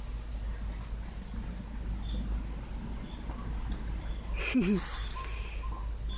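Crickets making a steady, high-pitched continuous trill. A brief low vocal sound cuts in about four and a half seconds in.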